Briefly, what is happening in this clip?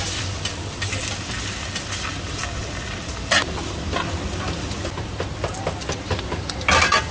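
Egg sizzling on a street vendor's flat griddle as a Ramly burger is cooked.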